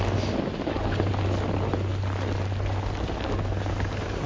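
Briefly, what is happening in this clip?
Wind noise on a skier's camera microphone, a steady low rumble, over the hiss of skis sliding across packed snow.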